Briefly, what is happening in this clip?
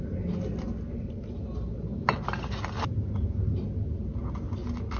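Flaky croissant crust crackling and crunching as it is handled and cut with a knife, with small knife-and-plate scrapes.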